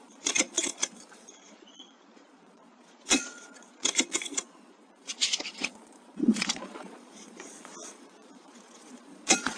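A .22 Airmaks Krait L pre-charged pneumatic air rifle fired three times, each shot a sharp crack: one at the start, one about three seconds in and one near the end. Between the shots come bursts of short metallic clicks and clatter.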